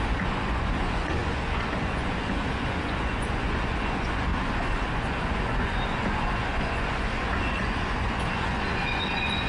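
Steady rumble of street traffic on a wet road, with a delivery truck driving close by in the next lane.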